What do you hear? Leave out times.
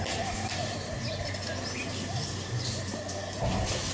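Water splashing and slapping in a concrete basin as a gray langur paws at it: a few short sharp splashes.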